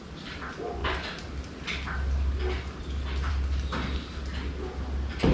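Scattered light knocks and scrapes as a V8 engine hanging from a hydraulic engine crane is worked by hand, with one loud thump near the end.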